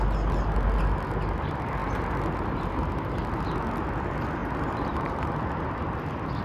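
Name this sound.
outdoor ambience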